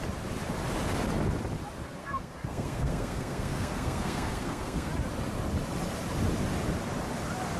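Sea waves washing onto the shore, with strong wind buffeting the microphone in uneven gusts.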